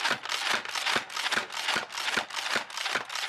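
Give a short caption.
X-Shot Crusher spring-powered, chain-fed foam dart minigun firing rapidly as its handle is worked.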